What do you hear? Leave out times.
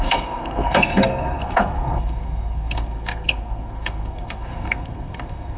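Ratchet wrench on a long socket extension working a bolt.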